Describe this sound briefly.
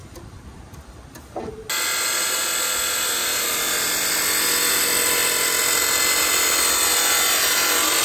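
A chop saw cutting through a piece of steel.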